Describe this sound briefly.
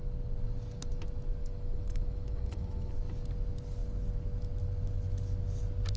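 Road noise inside a moving car: a steady low rumble with a faint constant hum, and a scattering of light clicks.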